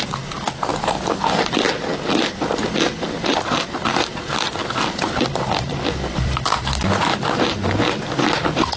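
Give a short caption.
Close-up crunching bites and chewing of dry, crumbly chalk-like blocks.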